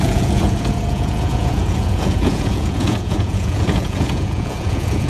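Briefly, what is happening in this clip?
Vehicle engine and road rumble heard from inside the cab while driving over rough ground, with scattered knocks and rattles from the jolting.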